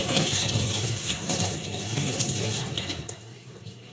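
Kitchen tap running, the stream splashing over a hand and into a stainless steel sink; the sound dies away near the end as the water stops.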